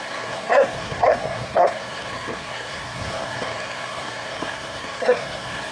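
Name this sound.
dog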